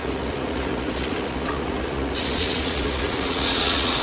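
Floured roast laid into a skillet of hot grease, a steady sizzle starting about halfway through as the meat begins to sear.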